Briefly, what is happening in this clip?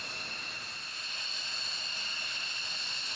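F-16 fighter jets' Pratt & Whitney F100 turbofan engines running at low, steady power, a continuous high-pitched whine over a rushing noise.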